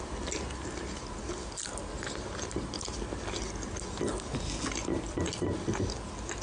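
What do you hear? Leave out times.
A person chewing and biting layered cake and peach slices eaten from a fork, with many short mouth clicks.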